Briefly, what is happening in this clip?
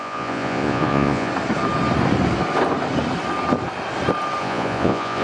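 Shantui DH17C2 crawler bulldozer engine running under load as it pushes dirt, with clanking from its steel tracks.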